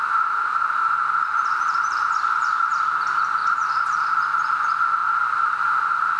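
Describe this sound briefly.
Dense chorus of 17-year periodical cicadas (Brood XIII): a constant loud hum held at one steady pitch.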